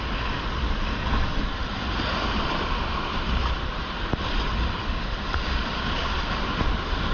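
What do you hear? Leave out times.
Whitewater rapids rushing steadily around a kayak.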